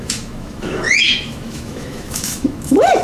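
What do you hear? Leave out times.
Chinese crested puppies playing.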